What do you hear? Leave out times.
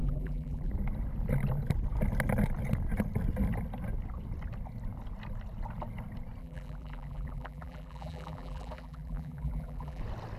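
Choppy water lapping against the plastic hull of a Feelfree Lure 11.5 fishing kayak under a steady low rumble of wind on the microphone.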